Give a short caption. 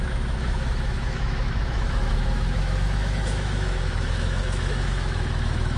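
Off-road 4x4's engine running at low revs.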